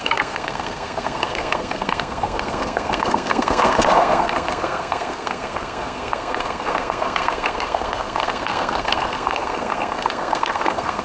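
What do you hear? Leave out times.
Mountain bike rolling over a dry, stony dirt singletrack: tyres crunching on loose gravel, with frequent small clicks and rattles from the bike.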